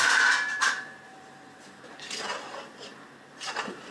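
Metal cookware clanking: a loud clang that rings on for most of a second just after the start, a second knock just before the one-second mark, then softer scraping and knocking of a utensil against the pot.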